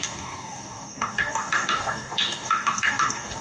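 Cooking oil glugging out of a plastic bottle as it is poured into a metal wok: a run of irregular gurgling pops, a few each second, each with a short ringing pitch.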